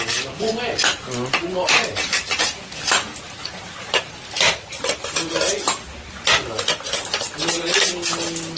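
Machete chopping and splitting bamboo into thin kindling strips: a series of sharp knocks at irregular intervals, about one every second or less.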